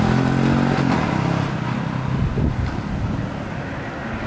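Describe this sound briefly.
Custom 75cc Honda Super Cub, a four-stroke single with a Takegawa exhaust, revving as it pulls away, its pitch climbing in steps through the gears.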